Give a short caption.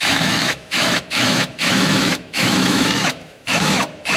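Cordless drill boring a hole upward through wooden framing with a long bit. The drill runs in repeated stop-start runs, many of them short.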